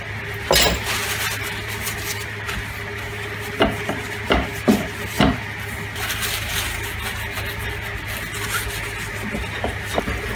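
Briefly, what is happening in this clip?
Hand cleaning at a workbench: a tissue rubbing and wiping over a dusty plate, with a scattering of short knocks and clicks from objects being handled and set down.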